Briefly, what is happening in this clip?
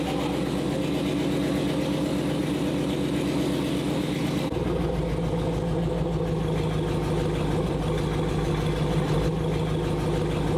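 Chevrolet LT1 V8 running steadily at idle.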